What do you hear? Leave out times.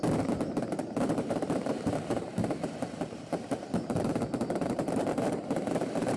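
Fireworks display.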